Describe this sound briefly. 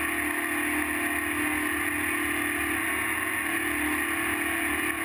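Heavy diesel engine of a tractor pulling a dirt scraper, running loud and steady at constant speed.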